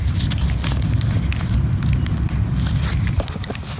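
Nitrile-gloved hands working a part back into a plastic lawnmower carburetor: scattered small sharp clicks and rubbing over a low handling rumble, with the two loudest clicks about two and three seconds in.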